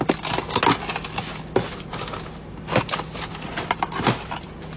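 A package being cut open with a utility knife: a few sharp clicks and scrapes of the blade and the handled box, the loudest about a second in.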